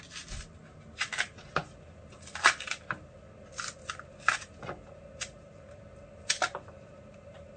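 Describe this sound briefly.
Thick green skin being torn off unripe plantains by hand.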